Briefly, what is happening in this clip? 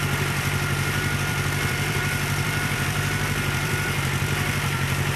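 Four-wheeler (ATV) engine running steadily while driving slowly, heard from the seat, with a thin steady whine above the engine hum.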